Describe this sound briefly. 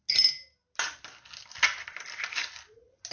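Ice cubes dropped one after another into glass tumblers, each clinking sharply against the glass.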